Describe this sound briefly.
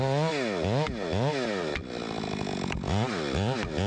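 Chainsaw running in the back cut of a big fir.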